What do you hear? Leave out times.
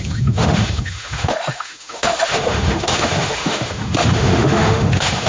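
Sea water splashing and sloshing against a small wooden fishing boat's hull, with a few sharp knocks as a tuna handline is hauled in hand over hand.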